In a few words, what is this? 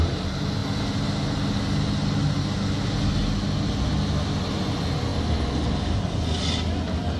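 excavator engine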